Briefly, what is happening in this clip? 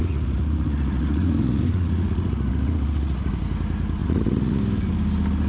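Can-Am Outlander 850XT ATV's Rotax V-twin engine running under throttle, its pitch rising and falling several times as the throttle is opened and eased off.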